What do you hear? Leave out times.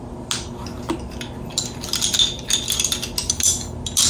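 Wooden lace bobbins clicking together in short, irregular clusters as pairs are lifted, crossed and twisted while working a mundillo cloth stitch.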